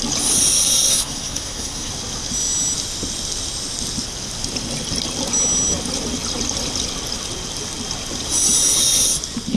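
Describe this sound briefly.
Scuba diver breathing through a regulator underwater.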